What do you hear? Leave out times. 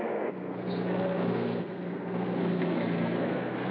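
Heavy tank engine running with a steady low drone.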